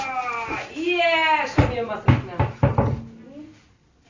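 A child's drawn-out, straining voice, then a car tyre dropping onto a concrete floor with about four thumps as it bounces and settles.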